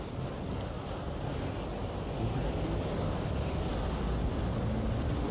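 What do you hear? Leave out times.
Wind rushing over an action camera's microphone on a moving bicycle.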